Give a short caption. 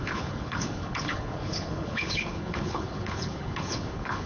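Hand tapping a thread into brass.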